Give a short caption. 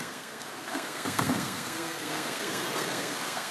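Water splashing from kayak paddles and a kayak roll in an echoing indoor swimming pool hall, with a steady wash of water noise.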